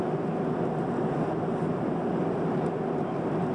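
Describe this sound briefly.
Cabin noise of an Airbus A300-600R airliner in flight, heard from a window seat over the wing.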